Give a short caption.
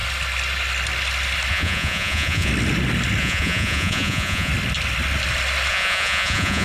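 Steyr 8130 Turbo tractor's turbo diesel engine running steadily under load while pulling a tillage implement, its engine side panels removed.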